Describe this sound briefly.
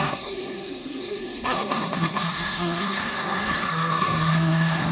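Pneumatic drill whining steadily as it bores a hole through aircraft sheet metal.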